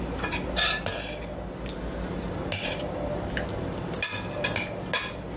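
Metal spoons clinking and scraping against ceramic bowls while eating, a handful of light clinks spread through, over a low steady hum.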